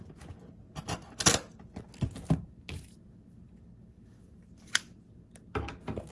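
Scattered light clicks and rustles of small objects being handled on a tabletop, with one sharper click about four and a half seconds in.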